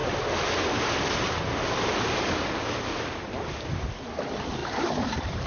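Wind buffeting the microphone over open sea, with waves washing and a few low thumps in the second half.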